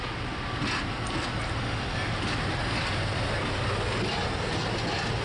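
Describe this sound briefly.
A diesel locomotive hauls a train of coaches slowly past, its engine giving a steady low drone.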